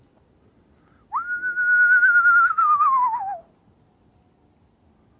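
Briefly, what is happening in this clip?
A person whistling an imitation of the eastern screech owl's whinny.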